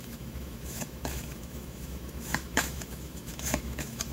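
Trading cards being flipped through by hand, with a few faint soft clicks and slides as cards are moved around the stack, over a low steady hum.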